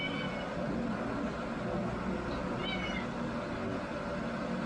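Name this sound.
cat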